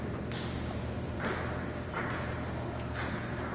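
Table tennis ball bounced by the server before serving: about five light, sharp taps roughly a second apart, over the low murmur of a spectator hall.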